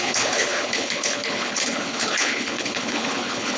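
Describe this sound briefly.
Metal spoon clinking and scraping against a plate while stirring melted chocolate.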